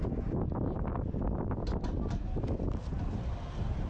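Wind buffeting the camera's microphone as a low rumble, with a few short clicks from handling the camera.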